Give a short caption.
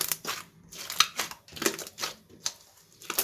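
Glossy glitter slime squeezed and stretched by hand.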